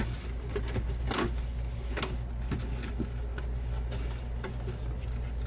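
Cardboard box being opened by hand: flaps and packaging handled with scattered rustles and clicks, and one sharp crack of cardboard about a second in, over a steady low hum.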